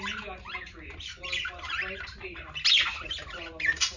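A flock of pet budgerigars chirping and chattering, with a loud, sharp squawk about three seconds in.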